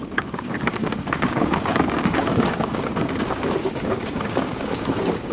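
Steady crunching and crackling of a pushed camera cart's wheels, a bicycle's tyres and footsteps rolling over a dirt forest path, growing louder about one and a half seconds in.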